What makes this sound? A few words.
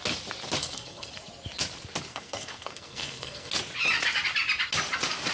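footsteps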